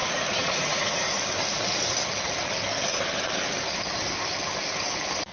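Chicken pieces and cauliflower frying in a pan, a steady sizzle that drops out briefly near the end.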